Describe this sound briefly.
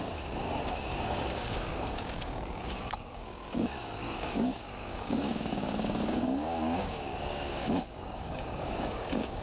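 KTM 250 EXC two-stroke enduro motorcycle engine revving up and down again and again as the bike is ridden over a dirt track, with clattering knocks from the bumps.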